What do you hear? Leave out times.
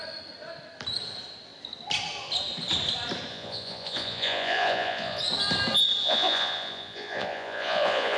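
Basketball being dribbled on a hardwood gym floor during a game, with players' and spectators' voices.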